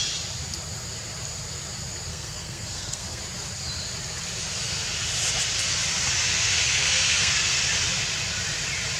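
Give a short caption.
Outdoor ambience: a steady low rumble.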